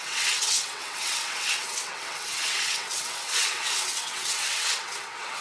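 Hairbrush bristles swishing through hair in repeated strokes, about one or two a second, as the hair is brushed up and slicked into a bun.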